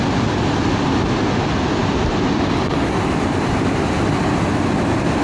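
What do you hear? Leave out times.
Swollen, muddy river rushing over rocky rapids: a steady, deep rush of water.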